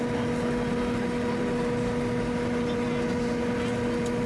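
Cabin noise inside a Boeing 737 taxiing after landing: the engines run at idle under a steady rushing noise, with an even hum that holds one pitch throughout.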